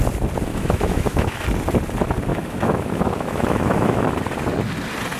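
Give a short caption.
Wind rushing over the microphone during a fast ski descent.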